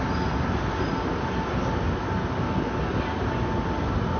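Rubber-tyred Montreal metro train at the platform, a steady rumble with a thin high whine that comes and goes.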